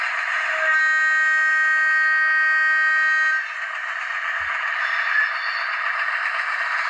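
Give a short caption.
ESU sound decoder in an HO-scale SBB Am 4/4 diesel locomotive model playing its diesel engine sound through the model's small speaker, with the wheels running on the track.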